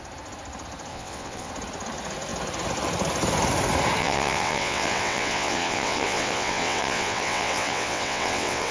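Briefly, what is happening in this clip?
Aster gauge 1 live-steam B1 locomotive running with its coaches: rapid exhaust beats and wheels on the rails, getting louder as it approaches.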